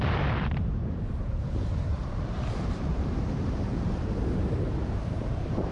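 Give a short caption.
Wind rushing over the camera microphone of a paraglider in flight, a loud steady rumble.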